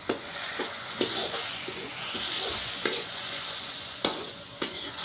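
A metal spoon stirs and scrapes a tomato-and-spice masala sizzling in a karahi, with a few sharp clicks of the spoon against the pan.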